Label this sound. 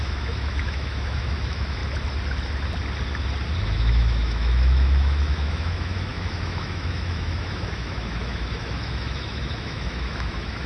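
river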